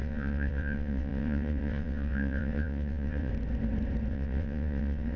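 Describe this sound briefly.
Steady drone of a 2012 John Deere S680 combine heard from inside its cab, its engine and threshing machinery running under load while it harvests corn with a 12-row 612C corn head.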